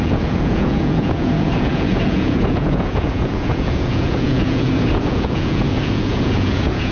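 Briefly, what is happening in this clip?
Boat under way: the engine runs steadily with a loud, constant rumble, and wind buffets the microphone.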